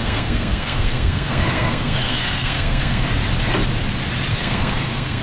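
Pencil scratching on watercolor paper in a few light strokes, drawing thin branching lines.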